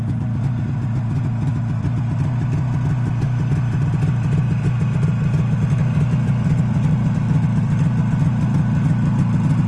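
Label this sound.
snowmobile engine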